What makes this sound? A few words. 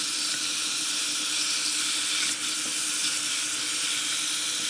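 frying chicken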